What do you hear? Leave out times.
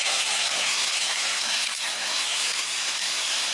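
Heavy hail pelting down onto paving and a pool cover: a dense, steady clatter of countless small hits with sharper single strikes standing out all through.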